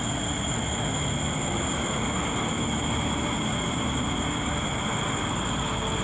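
Steady, high-pitched chorus of night insects such as crickets, over a low, even rumble.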